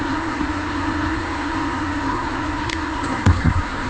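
A steady faint electrical hum, then a few quick computer-mouse clicks about three seconds in, the loudest a dull knock near the end.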